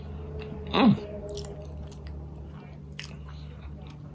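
A person chewing a mouthful of baked sweet potato stuffed with jerk chicken with closed lips, with faint wet mouth clicks and a short falling 'mm' about a second in. A low steady hum runs underneath.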